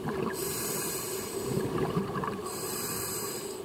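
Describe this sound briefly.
Scuba diver breathing through a regulator underwater.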